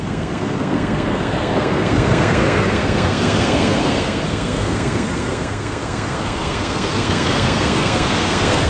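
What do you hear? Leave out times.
Ocean surf breaking and washing up over a sandy beach.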